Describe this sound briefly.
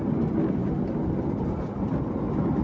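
Miniature steam railway train running along the track, heard from a passenger car: a steady rumble of wheels on rail, with occasional sharp clicks as the wheels cross rail joints.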